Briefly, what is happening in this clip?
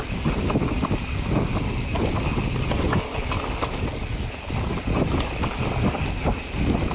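Mountain bike rolling fast down a dirt forest trail: a steady low rumble of tyres over the ground with constant rattling and knocks from the bike.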